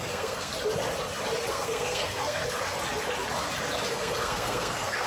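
Steady sound of water, with a few faint soft knocks as pieces of turnip are set into a pan of vegetable broth.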